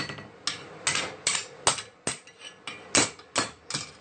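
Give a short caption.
Hammer blows on a steel anvil, forging metal for a knife. A few scattered strikes come first.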